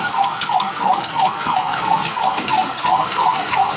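An emergency-vehicle siren in a fast yelp, sweeping up and down about three times a second, stopping shortly before the end, over a steady hiss of heavy rain and hail.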